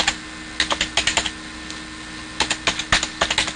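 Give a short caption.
Typing on a computer keyboard: irregular bursts of quick keystrokes with short pauses between them, over a steady low hum.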